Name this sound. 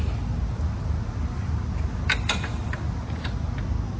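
trim clips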